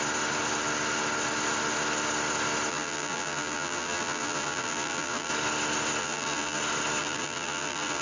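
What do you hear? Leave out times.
Vertical milling machine running at high spindle speed while a small 3/32-inch end mill cuts a narrow slot, fed steadily along it on a depth pass: a steady whine of several tones over a high hiss.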